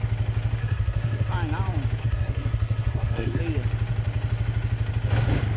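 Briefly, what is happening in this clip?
Four-wheeler (ATV) engine running steadily, a loud low pulsing drone.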